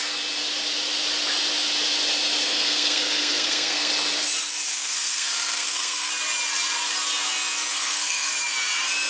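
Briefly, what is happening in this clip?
Sliding table panel saw running with a steady motor hum as its blade rips through a thick wooden board.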